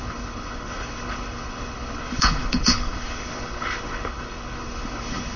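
Two sharp clicks about half a second apart, near the middle, against an otherwise quiet background, from handling a small Phillips screwdriver and the plush toy's plastic battery sound box.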